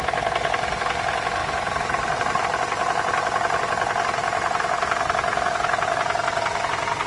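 Toyota 2AR-FE 2.5-litre four-cylinder engine idling in drive under load, heard close up at the oil pan, with a steady fast rattle. The owner traces the rattle to the balance shaft.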